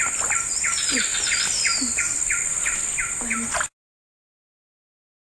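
Forest birds: one calls in a steady series of short repeated notes, about three a second, while another gives a few short whistled glides near the middle. A steady high-pitched insect drone runs underneath. The sound cuts off abruptly about three and a half seconds in and leaves dead silence.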